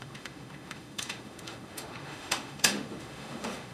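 A series of irregular sharp clicks and taps over quiet room noise, the loudest about three-quarters of the way in.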